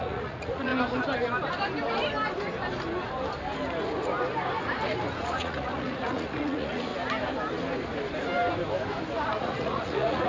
Carlstadt, Düsseldorf, Deutschland - düsseldorf, rhine promenade, jpan day
Walking at the Rhine promenade during the annual Japan day. The sound of visitors and manga fans talking and passing by - at the end the sound of a public karaoke stage.
soundmap nrw - social ambiences and topographic field recordings